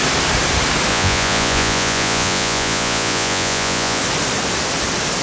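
Wind moving through the swamp's trees and broad-leaved plants, a steady even rustling hiss.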